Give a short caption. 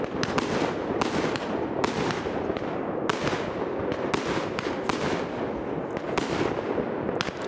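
Aerial fireworks bursting in the sky.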